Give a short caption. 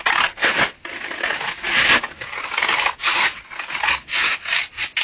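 Scissors cutting out a folded paper template along a drawn curve.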